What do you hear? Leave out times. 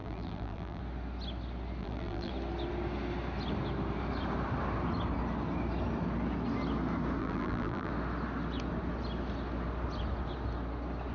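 A road vehicle going past.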